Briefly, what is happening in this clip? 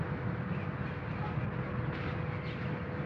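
Steady outdoor background noise: a low rumble with a constant mid-pitched hum and faint, scattered bird chirps.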